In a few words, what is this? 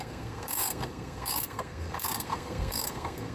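ratchet wrench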